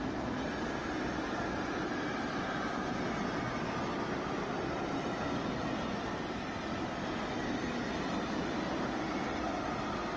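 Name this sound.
freight train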